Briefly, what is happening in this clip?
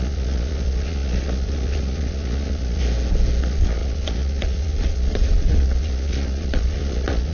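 Chalk tapping and scraping on a blackboard in short scattered strokes.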